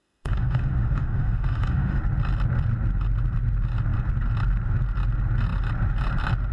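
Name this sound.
wind noise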